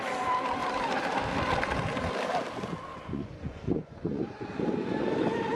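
Radio-controlled speedboat running flat out across the water, its motor giving a high whine that rises and falls in pitch as it passes, with the hiss of spray. The whine drops away briefly around three seconds in, then climbs again.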